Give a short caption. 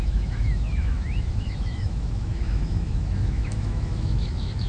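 Outdoor ambience of several small birds chirping and singing in short gliding notes, over a steady low rumble.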